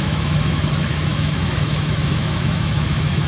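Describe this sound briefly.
Steady low hum of a running vehicle engine, with a haze of road-traffic noise.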